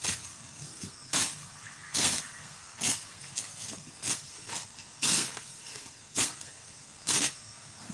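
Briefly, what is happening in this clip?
A bolo (machete) cutting through weeds and grass.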